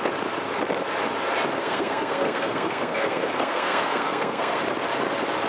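Steady rush of wind buffeting the microphone and water washing past the hull of a moving motorboat.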